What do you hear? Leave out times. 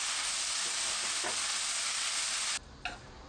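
Bracken fern stems sizzling loudly in hot oil as they are stir-fried in a pan.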